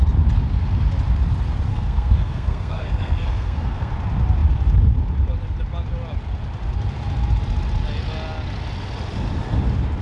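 Police motorcycle engines running as the bikes move off, over steady street traffic: a continuous low rumble, with faint snatches of voices in the middle.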